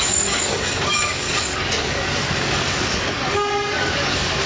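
Scenic-railway tourist train running, heard from an open-air passenger car: a steady rumble of the cars on the track. A short pitched tone sounds about three and a half seconds in.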